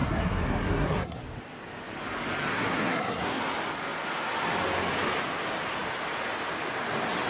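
Road traffic passing close by. A vehicle's low engine rumble is loud for the first second or so, then drops away, and the hiss of passing traffic builds back up.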